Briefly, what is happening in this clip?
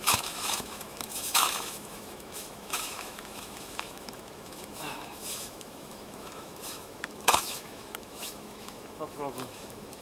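A small snow shovel digging and scraping in deep snow, with irregular crunches, some strokes much louder than others, to free a bicycle stuck in it.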